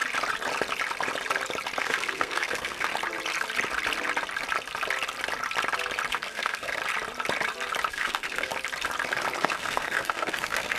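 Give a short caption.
Frozen cheese balls deep-frying in a pot of hot oil: a steady crackling sizzle and bubbling, with more balls being dropped in.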